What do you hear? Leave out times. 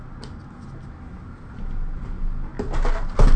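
Hockey card packs and a cardboard blaster box being torn open and handled.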